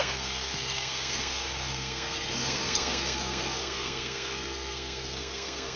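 Pressure washer spraying water onto a truck cab: a steady hiss that swells briefly a few times, over a low steady hum.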